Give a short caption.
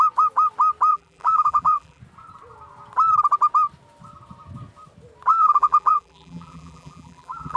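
Zebra dove (perkutut) singing.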